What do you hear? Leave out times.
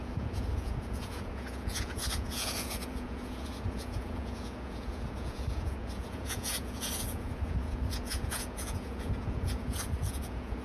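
Hands handling paper on a journal page: soft rustling and crinkling of paper and sticker sheets.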